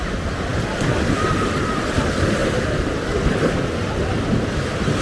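Small Baltic Sea waves breaking and washing up on a sandy beach in a steady wash, with wind buffeting the microphone.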